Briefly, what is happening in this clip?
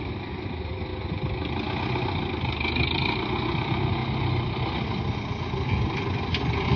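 Belarus tractor's diesel engine running as the tractor drives closer, growing steadily louder.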